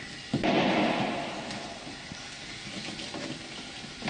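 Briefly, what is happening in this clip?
Plastic retaining clips of a Toyota RAV4's rear wheel arch moulding snapping loose one at a time as the moulding is pulled off by hand. There are four sharp snaps.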